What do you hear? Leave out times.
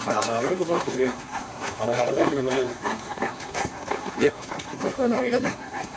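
Saint Bernard panting while walking on a leash, with a person's voice talking in short stretches over it.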